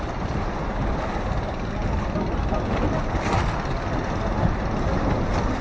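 Steady rumble of a motorized outrigger boat (bangka) under way, with wind on the microphone and water washing along the hull.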